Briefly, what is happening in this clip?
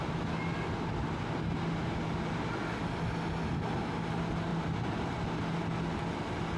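Steady low hum from the parked KiHa 183 series diesel train, its main engines not yet started, with gusty wind rumbling on the microphone.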